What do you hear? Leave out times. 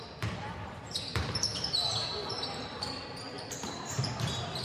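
Basketball game in a reverberant sports hall: the ball bouncing on the wooden floor, sneakers squeaking and players calling out.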